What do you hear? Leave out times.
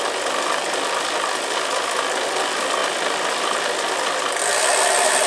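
Bicycle rear wheel spinning freely in a repair stand with a steady mechanical whirr and rattle, thrown out of balance by two clip-on wheel lights so that it shakes.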